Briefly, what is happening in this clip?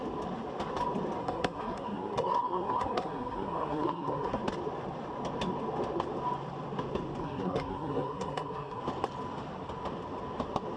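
Steel wheelset of a 760 mm narrow gauge railway coach rolling over the track at speed: a steady rumble with clicks as the wheels cross the rail joints. A faint steady whine runs over it.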